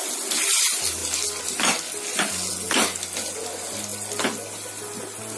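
Water just added to a pan of kohlrabi and potato curry bubbles and hisses over the heat, while a wooden spatula stirs the chunks and knocks against the pan several times.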